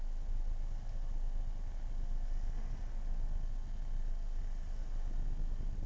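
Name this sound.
two-way radio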